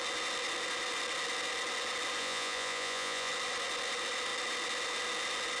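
Helicopter in flight, heard from a camera mounted outside on the airframe: steady, loud engine and rotor noise with a high held whine over a dense rush of air.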